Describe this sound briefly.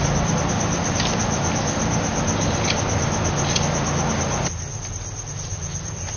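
Insects trilling steadily in the background, a high, fast-pulsing chorus.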